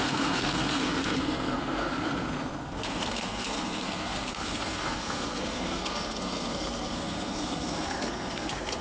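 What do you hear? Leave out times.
Kato/Peco model of the Ffestiniog Railway locomotive 'Prince' running on the layout: a small electric motor whirring and wheels rolling on the track, with occasional sharp clicks. The sound shifts abruptly a few times.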